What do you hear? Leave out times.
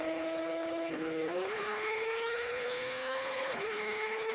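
A 2018 Yamaha R6's inline-four engine running through a Yoshimura full-system exhaust under way, heard from the rider's seat.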